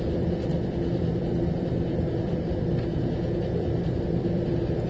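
Steady low mechanical hum of a running motor, even and unchanging throughout.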